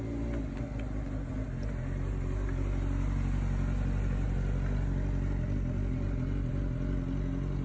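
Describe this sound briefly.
Street motorcycle engine approaching and growing steadily louder.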